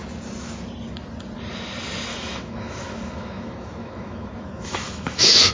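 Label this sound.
breathing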